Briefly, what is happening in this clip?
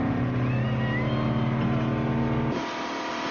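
Motorboat engine running under way.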